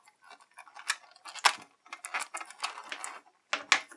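Clear plastic blister packaging tray being handled and picked at: a string of irregular sharp clicks and crinkles, the loudest about halfway through and near the end.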